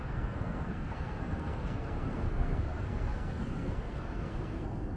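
Steady city street ambience: a low rumble of traffic with a noisy wash over it.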